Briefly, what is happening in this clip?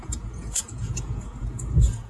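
Someone biting and chewing a slice of pizza, with a few sharp mouth clicks and smacks and small rustles, over a low steady hum in a car cabin.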